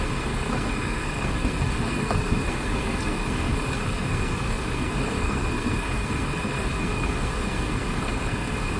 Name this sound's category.
Sound effects > Objects / House appliances